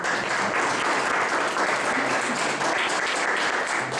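Audience applauding, starting all at once and tapering off near the end.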